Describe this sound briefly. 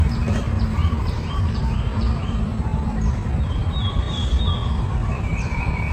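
Outdoor background noise.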